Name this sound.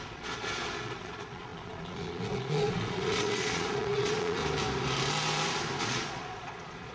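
race car engine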